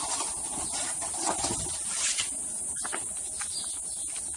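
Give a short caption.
Paper and tissue packaging rustling and crinkling as it is unfolded by hand.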